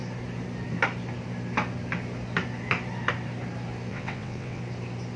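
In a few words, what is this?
cat paws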